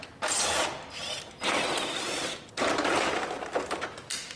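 A Chevrolet Silverado's plastic interior door trim panel being pried at and pulled loose from the door: several scraping, rattling plastic noises with a few sharp clicks, the last about four seconds in.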